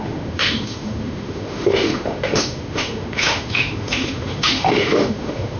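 Eating sounds: irregular wet smacks and clicks of chewing and lip-smacking, about ten short sounds with brief pauses between.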